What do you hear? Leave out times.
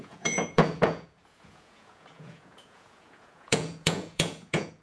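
Sharp metal-on-metal hammer blows and clanks from a hammer and steel tools on a steel lower control arm and bushing press. They come in irregular groups.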